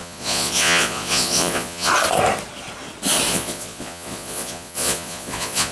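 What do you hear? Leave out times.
A golden retriever and a Labrador puppy playfighting mouth to mouth.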